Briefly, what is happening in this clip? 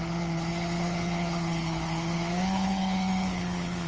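Petrol chainsaw with a tungsten-tipped chain running at full throttle, cutting through a large log.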